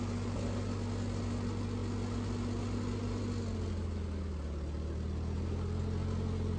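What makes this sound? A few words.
tractor engine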